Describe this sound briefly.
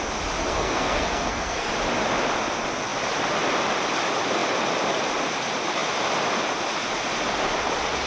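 Steady wash of wind and small waves on a sandy shore, with no tones or distinct events.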